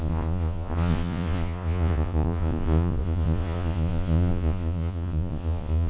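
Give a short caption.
Wind buffeting a GoPro Hero 7 microphone during a downhill ski run at about 20 km/h: a steady, heavy rumble, broken by irregular scraping hiss from the skis on groomed snow.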